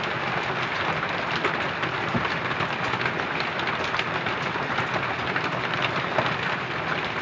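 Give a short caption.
Thickened chicken hot and sour soup bubbling at a boil in a wok: a steady, even bubbling hiss with scattered faint ticks and pops, just after cornflour slurry has gone in.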